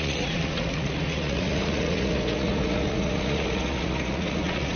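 Engine of a self-loading concrete mixer running steadily as it discharges concrete down its chute; a steady higher hum joins about one and a half seconds in.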